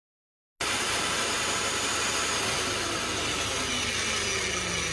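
Electric magnetic drill running while drilling out a snapped track-guide bolt in an excavator's track frame; the sound starts abruptly just under a second in. About halfway through it eases off and its whine slides steadily down in pitch as the motor winds down.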